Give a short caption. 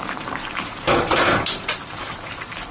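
Instant ramen broth bubbling at a steady boil in a coated pot, stirred with a wooden spatula.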